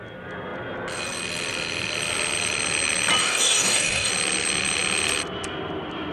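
A clock ticking, then a bell ringing steadily for about four seconds, growing louder, and cutting off suddenly.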